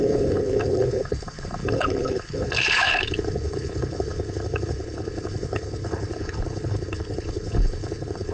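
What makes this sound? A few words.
underwater ambience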